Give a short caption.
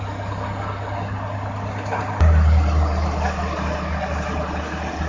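Combine harvester running while cutting wheat.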